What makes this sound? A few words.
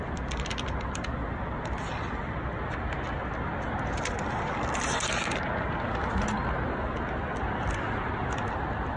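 window film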